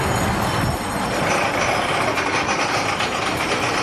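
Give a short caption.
Zamperla family roller coaster train clattering along its steel track as it climbs the lift hill, a fast, steady run of clicks and rattles.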